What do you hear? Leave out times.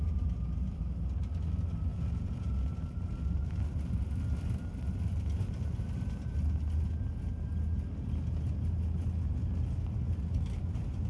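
Cabin noise inside an Embraer ERJ-145 regional jet, its two rear-mounted Rolls-Royce AE 3007 turbofans pushing it down the runway on the takeoff roll: a heavy, steady low rumble.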